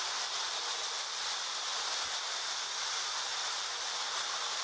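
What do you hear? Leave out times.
Several Marx tinplate toy trains running together on three-rail metal track.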